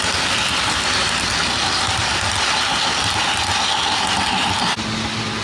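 Model freight cars rolling past on the track: a steady rolling rumble with fine rapid clicking of wheels on rail. It cuts off abruptly about four and a half seconds in, leaving a quieter steady hum.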